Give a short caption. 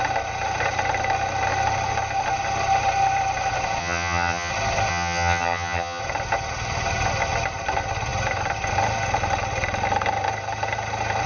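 BMW GS twin-cylinder adventure motorcycle engine running at a steady, moderate pace on a gravel track, over an even rushing noise.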